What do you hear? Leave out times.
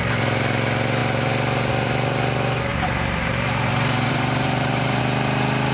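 Triumph Speed Twin 900's parallel-twin engine running under way on the road, its pitch rising and falling with the throttle.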